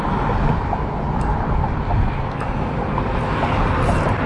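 Steady low rumble and hiss of road traffic and wind on a bridge.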